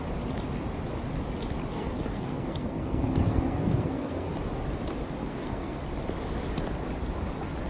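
Wind rumbling on the microphone of a handheld camera outdoors, swelling louder for about a second around the middle.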